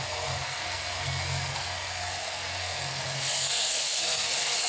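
Metal lathe running steadily with a hissing machine noise and a low hum that comes and goes. About three and a half seconds in, the sound grows louder and hissier and holds.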